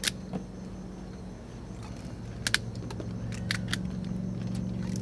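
Rubber bands being stretched and released onto a watermelon one at a time, making several sharp snaps a second or more apart, two close together near the middle. A steady low hum runs underneath and grows slightly louder.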